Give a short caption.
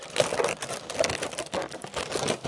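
Clear plastic packaging crinkling and rustling as it is handled, with many irregular small clicks and crackles.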